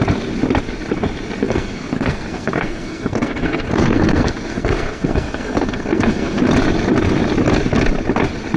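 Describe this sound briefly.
Specialized Demo 7 mountain bike rolling down a wet gravel track, heard from its handlebar camera as a deep rumble with scattered rattles.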